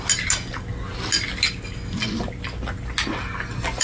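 Metal spoons clinking against cereal bowls as two people eat: about six short, light clinks at irregular intervals.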